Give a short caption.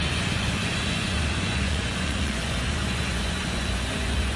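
Several Nissan Patrol Y60 engines idling together as a steady low rumble, warming up in sub-zero cold.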